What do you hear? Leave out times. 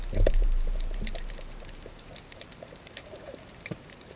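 Underwater reef sound heard through a GoPro's housing: a steady crackle of faint clicks, broken by low booming surges that swell and fade.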